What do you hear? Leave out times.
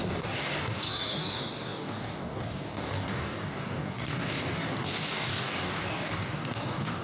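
Futsal balls being kicked and bouncing on a sports-hall floor in scattered thuds, with a few brief high squeaks of shoes on the court.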